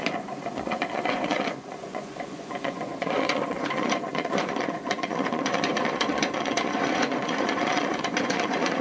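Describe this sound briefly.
Wooden yarn reel (haspel) being turned steadily, its wooden toothed wheel giving a continuous rapid clicking like a ratchet.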